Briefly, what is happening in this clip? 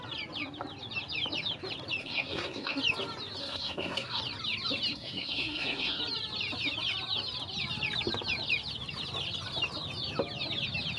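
A flock of young chickens peeping continuously in high, rapid chirps, with lower clucking calls mixed in as they feed.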